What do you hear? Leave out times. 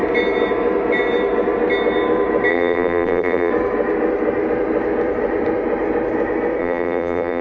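Lionel O-gauge model freight cars rolling past on three-rail track: a steady rumble of wheels on rails.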